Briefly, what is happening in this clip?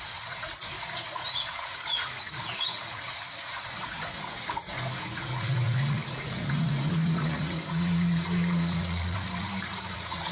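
A recorded waterfall played back to get a caged coleiro (double-collared seedeater) singing: steady trickling, splashing water. Short high bird chirps are scattered through it.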